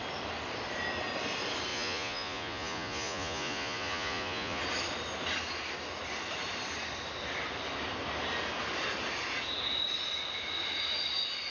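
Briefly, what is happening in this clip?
Cars of a BNSF intermodal freight train rolling past at close range: a steady loud rattle of steel wheels on the rails.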